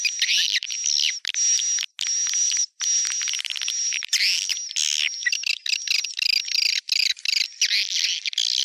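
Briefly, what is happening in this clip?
Swiftlet calling sound.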